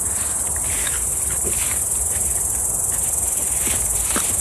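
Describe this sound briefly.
Steady high-pitched chirring of insects in summer grass.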